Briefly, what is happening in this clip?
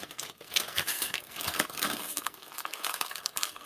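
Hands rummaging through loose plastic LEGO pieces: a busy run of small clicks and rattles.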